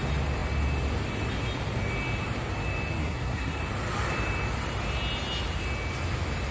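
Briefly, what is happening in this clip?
Steady low rumble of passing road traffic, with faint high tones coming and going.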